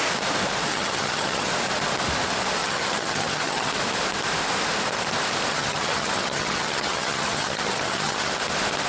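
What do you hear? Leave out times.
Rain falling on a creek pool: a steady hiss of rain and running water.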